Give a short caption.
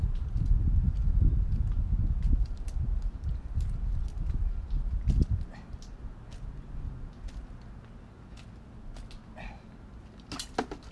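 Wind buffeting the camera microphone.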